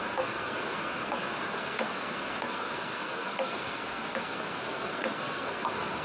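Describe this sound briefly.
Steady rush of sea surf breaking on the beach.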